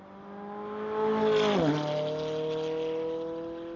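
McLaren supercar's 3.8-litre V8 accelerating toward and past, its engine note rising a little as it gets louder, then dropping sharply in pitch as it goes by just under two seconds in and fading slowly as it pulls away.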